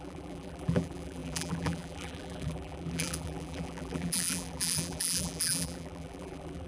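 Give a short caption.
Ratchet wrench with a 13 mm socket clicking as it backs off a wiper arm nut: a few light clicks.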